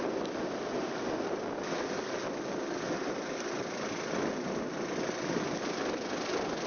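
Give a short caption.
Wind buffeting a camcorder microphone.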